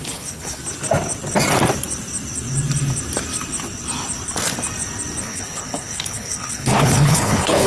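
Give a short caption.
Night insects chirping steadily in the background. Scattered sharp clicks and knocks come through it.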